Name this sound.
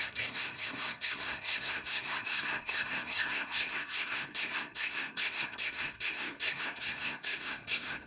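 file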